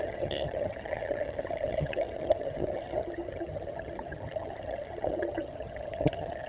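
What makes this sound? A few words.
water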